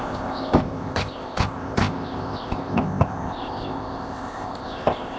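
Sharp knocks from a stuck alloy wheel being rocked and struck by hand to free it from the rear hub of a Vauxhall Astra. There are four loud knocks in about a second and a half, starting about half a second in, then a few lighter ones.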